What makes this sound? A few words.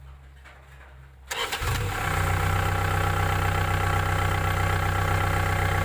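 excavator engine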